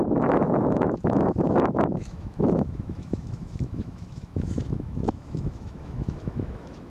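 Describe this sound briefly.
Heavy wind rumbling on the microphone, with water sloshing as a person wades through shallow tidal water in chest waders.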